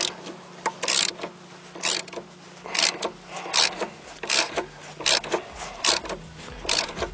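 Socket ratchet clicking in short repeated strokes, about two or three a second and a little quicker later on, as a nut is run down on a battery cable clamp's stud to tighten the clamp.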